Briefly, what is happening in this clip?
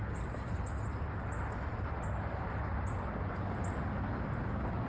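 Steady outdoor background noise, mostly low rumble.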